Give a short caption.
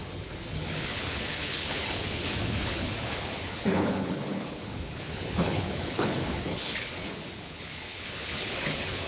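Steady industrial din of a running forge shop, heavy machinery working hot steel.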